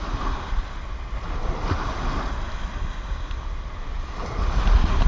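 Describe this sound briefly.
Small waves washing up on a sandy beach, with wind buffeting the microphone as a low rumble. A few short knocks scattered through.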